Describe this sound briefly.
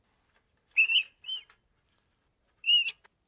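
Rats squeaking: short high-pitched squeaks, often in twos or threes.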